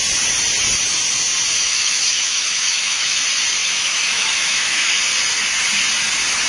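Steady, loud hiss of steam blowing from the open cylinder drain cocks of LNER A4 Pacific steam locomotive No. 4498 Sir Nigel Gresley.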